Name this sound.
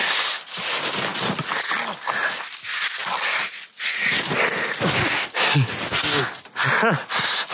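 footsteps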